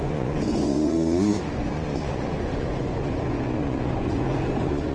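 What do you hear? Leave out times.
Suzuki LT500R Quadzilla's 500cc two-stroke single-cylinder engine, fitted with an FMF Fatty pipe and Powercore silencer, revving up and down again and again in hard acceleration braaps.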